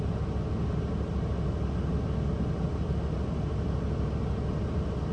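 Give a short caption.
Cummins ISL inline-six diesel of a 2009 Nabi 40LFW hybrid transit bus, with Allison EP40 hybrid drive, running as a steady low rumble.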